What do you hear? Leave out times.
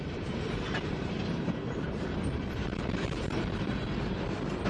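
Norfolk Southern freight train's cars rolling past close at speed.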